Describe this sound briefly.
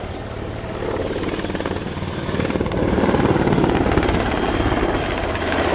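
NHIndustries NH-90 twin-engine helicopter flying a display pass, its four-blade main rotor beating over the turbine noise.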